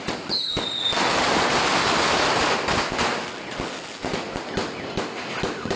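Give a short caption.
Continuous fireworks: rapid bangs and crackling from firecrackers and aerial shells, with several whistling fireworks whose pitch falls away.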